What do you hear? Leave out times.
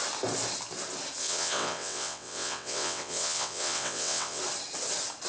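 Paint brush stroking back and forth across a corrugated iron sheet.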